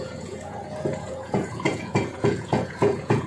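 Wooden spoon stirring and scraping a masala frying in oil in an aluminium pressure cooker. The spoon knocks against the pot about three times a second, starting a little under one and a half seconds in, over a faint sizzle.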